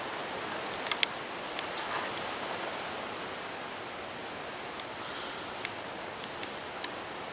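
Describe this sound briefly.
Steady outdoor rushing noise in forest, with a few sharp clicks.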